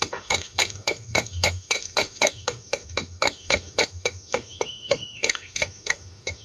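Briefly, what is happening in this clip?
Knife blade chopping into a durian tree's trunk, cutting out the rotting bark of a stem-canker wound.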